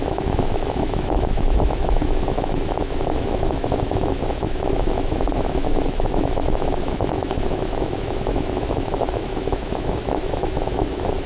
Utena, Lithuania, sound of ice on frozen lake
mics contacted to ice